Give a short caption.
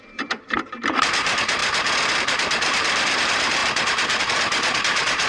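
Twin-barrelled anti-aircraft gun: scattered sharp clacks and knocks.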